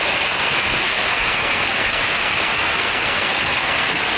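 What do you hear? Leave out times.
Water from small waterfalls and a mountain stream rushing steadily.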